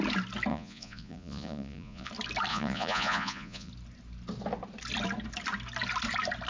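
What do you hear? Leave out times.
Hands sloshing and scooping crabapples through water in a stainless steel sink.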